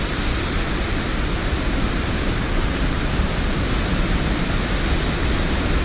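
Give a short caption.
Wind blowing through trees, a steady rushing with only small swells, recorded with binaural microphones.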